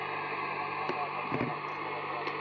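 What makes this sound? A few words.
radio static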